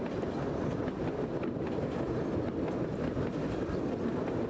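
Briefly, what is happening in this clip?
Wooden open carriages of a narrow-gauge steam train rolling past at close range, steel wheels clattering over the rail joints.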